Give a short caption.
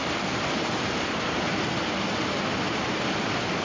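Steady rush of flowing water, an even hiss that does not change.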